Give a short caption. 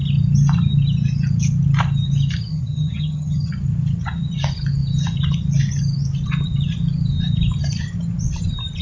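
Small birds chirping repeatedly over a steady low rumble.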